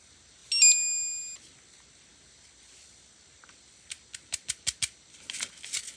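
Gel nail curing lamp beeping about half a second in: a short pip, then a tone that fades over under a second. Later there are a quick run of sharp plastic clicks and then a brief rattle, as a clear plastic case of small round rhinestones is handled.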